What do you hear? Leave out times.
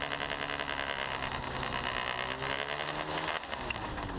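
Paramotor trike's engine and propeller running loud and steady.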